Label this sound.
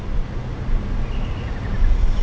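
rumble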